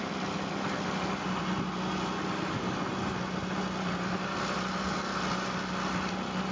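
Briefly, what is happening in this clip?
Motorboat engines running at speed over a hiss of wind and water spray.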